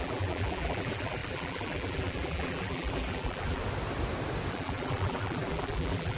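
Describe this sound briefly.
Mountain stream running over rocks.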